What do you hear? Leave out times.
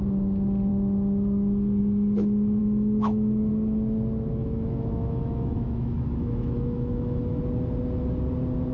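Mazda RX-8's two-rotor Wankel rotary engine, heard from inside the cabin, pulling hard on track. Its pitch climbs slowly through long stretches in each gear and drops suddenly at the upshifts. Several sharp clicks come through over it.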